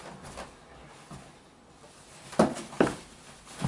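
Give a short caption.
Footsteps and knocks of a rider on a Ninebot One S2 electric unicycle on a carpeted floor: soft scuffing.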